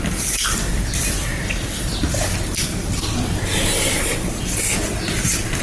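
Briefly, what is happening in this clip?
Close-up eating sounds: fingers squishing and mixing curry-soaked rice on a steel plate, and wet chewing and lip smacks as handfuls are eaten. A scatter of faint short clicks.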